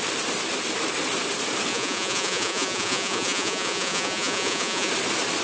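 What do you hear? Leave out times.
Heavy tropical downpour: a loud, steady hiss of rain pouring onto the road, palm fronds and foliage.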